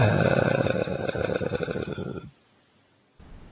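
A man's long, drawn-out hesitation 'euh' in a low, creaky, rattling voice, lasting about two seconds before the audio drops to silence.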